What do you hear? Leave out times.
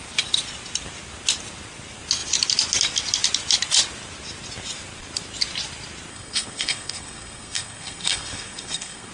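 Hard plastic parts of a Tamiya Wild Mini 4WD Bull Head kit chassis clicking and knocking as they are handled and fitted together, in scattered clusters of small sharp clicks.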